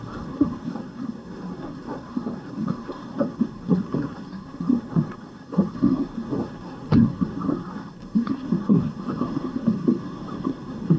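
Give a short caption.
Water rushing and slapping against an outrigger canoe's hull and float as the crew paddles through choppy water.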